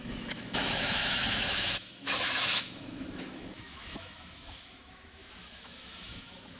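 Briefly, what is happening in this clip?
Pneumatic die grinder running steadily as it grinds a groove along a crack in a polypropylene bumper cover.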